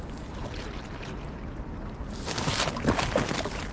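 Thin ice crackling and scraping against an inflatable kayak's hull as the bow pushes into a sheet of ice. It starts as a low hiss and grows into a louder, irregular crackle about two seconds in.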